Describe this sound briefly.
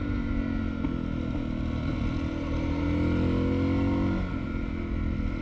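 Suzuki DR650's single-cylinder four-stroke engine under way, heard from on the bike. It repeatedly climbs in pitch under throttle and drops sharply at each gear change or roll-off, several times over.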